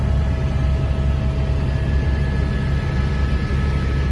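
Helicopter heard from inside the cabin in flight: a steady, loud low drone of rotor and engine with a few thin, steady whining tones above it.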